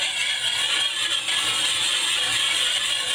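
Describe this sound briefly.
Coarse side of a puck sharpening stone rubbed quickly back and forth along the steel edge of a garden hoe, a steady gritty scraping.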